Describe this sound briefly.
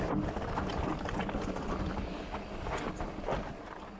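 Wind rushing over the microphone as a Polygon Siskiu T8 mountain bike rides down a rocky trail, with its tyres rolling over loose rock and the bike clattering and knocking over the bumps.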